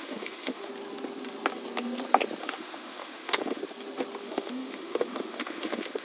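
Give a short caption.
Desk items being picked up and set down while a desk is cleared: irregular light knocks, taps and clatter.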